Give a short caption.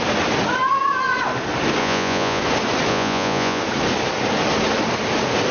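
Steady rush of a small waterfall pouring into a plunge pool.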